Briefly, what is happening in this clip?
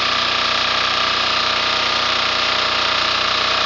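A 10 hp KOOP single-cylinder air-cooled diesel engine on a log splitter running steadily at constant speed, with no change in pitch or level.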